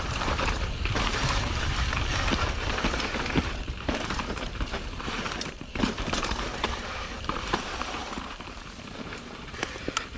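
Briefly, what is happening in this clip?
Mountain bike descending a dirt singletrack: heavy wind buffeting on the microphone and tyre noise on the trail, with short knocks and rattles from the bike over rough ground. The rumble rises and falls with the riding.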